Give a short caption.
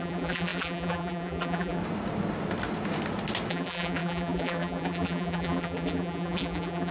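A sheet of magazine paper handled and pressed onto a spray painting: scattered crisp clicks and crackles of paper.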